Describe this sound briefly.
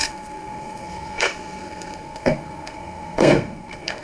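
Kitchen knife working a wooden pencil on a wooden cutting board.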